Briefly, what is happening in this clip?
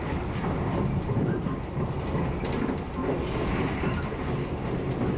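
Irish Rail passenger train running fast, heard from on board: a steady rumble of wheels on track, with a few sharp clicks.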